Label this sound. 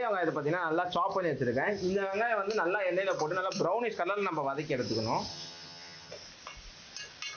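spoon stirring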